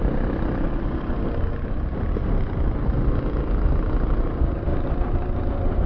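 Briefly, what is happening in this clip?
Yamaha Ténéré 700's parallel-twin engine running steadily at cruising speed, around 50 km/h, under heavy wind noise on the microphone.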